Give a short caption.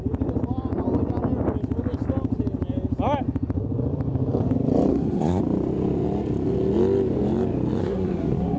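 Snorkeled ATV engine running steadily.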